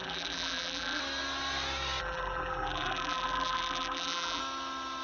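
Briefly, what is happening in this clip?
The OS 105HZ-R two-stroke nitro engine of an RC helicopter running at flying speed, a high buzzing whine whose pitch sinks and rises again as the helicopter manoeuvres overhead.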